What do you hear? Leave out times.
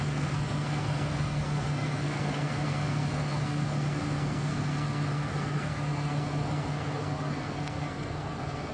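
BMW E46 320i's naturally aspirated 2.0-litre inline-six idling with a steady, even hum.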